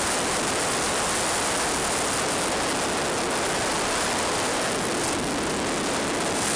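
Loud, steady wind noise buffeting a helmet-mounted camera's microphone as a sportbike rides along at speed, with the bike's running drowned into the rush.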